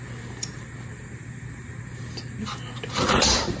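A few faint small handling clicks, then about three seconds in a single short, loud crack as a chicken egg is dropped and breaks on the floor.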